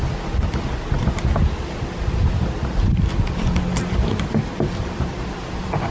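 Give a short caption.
Wind buffeting the microphone in uneven low gusts, with scattered faint clicks and scrapes of a small knife cutting the gut cavity out of a whiting fillet on a cutting board.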